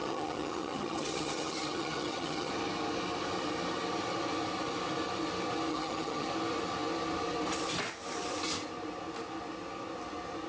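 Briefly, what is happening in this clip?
Steady hum of the standing JR West 273 series train's equipment inside its toilet cubicle.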